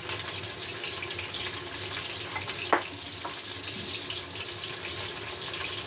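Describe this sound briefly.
Flour-coated fish pieces shallow-frying in oil in a stainless steel wok, a steady sizzle throughout. A few sharp clicks against the pan come as the pieces are handled and turned with chopsticks.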